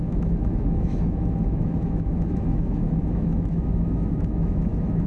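Cabin noise of an Airbus A321 rolling along the runway after landing: a loud, steady rumble with a low, even hum underneath.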